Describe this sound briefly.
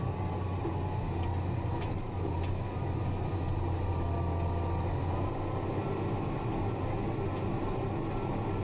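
Tractor engine running steadily under load while pulling a ripper through the ground, a loud, even low drone.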